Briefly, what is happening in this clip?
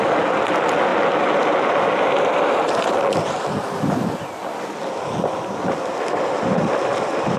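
Onewheel Pint electric board's single wide tyre rolling over pavement.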